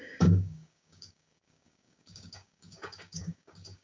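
A short low thump about half a second in, then faint, irregular clicking at a computer keyboard and mouse, in small clusters over the second half.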